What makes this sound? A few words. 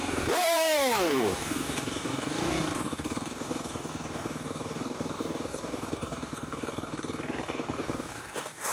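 dirt bike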